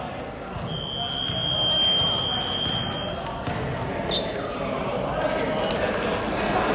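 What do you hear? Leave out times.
Indoor basketball game sounds in a large echoing hall.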